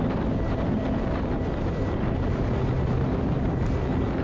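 Strong mountain wind buffeting the action-camera microphone, a dense, steady low rumble.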